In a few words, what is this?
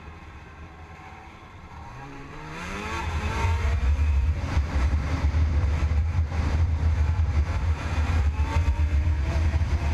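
snowmobile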